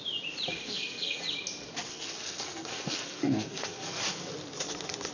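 A bird singing a quick series of about five repeated, downward-sliding high notes over steady outdoor background noise, followed by a brief low sound about three seconds in; the sound cuts off shortly before the end.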